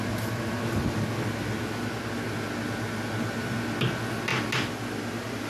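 Steady low mechanical hum, like a room fan or air conditioner, with three short clicks about three and a half to four and a half seconds in and another near the end.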